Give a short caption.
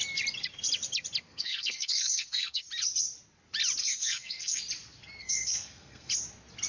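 Recorded lure calls of bar-winged prinia (ciblek) and sunbird (kolibri) mixed together: rapid, high chirps and short trills that come almost without a break.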